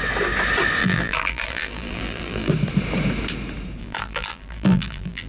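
Scattered light clicks and taps, about half a dozen, of a plastic toy's battery compartment being handled and its cover pressed back into place.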